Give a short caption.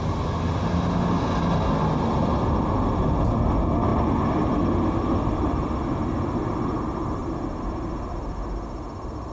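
A vehicle passing by.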